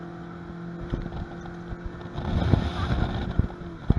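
Motorboat engine running at a steady pitch under way, with water and wind rushing past the hull and knocks of the hull on the water. The rushing gets louder for about a second starting two seconds in.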